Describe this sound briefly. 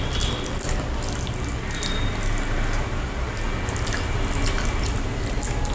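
Wet clicks and squishes of fingers mixing rice with kadhi on a steel plate, a string of small sticky sounds throughout.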